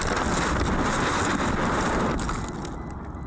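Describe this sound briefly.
A car going off a snowy road and rolling over, heard from its own dashcam.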